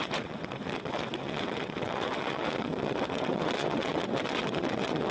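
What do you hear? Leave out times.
Strong mountain wind battering the microphone.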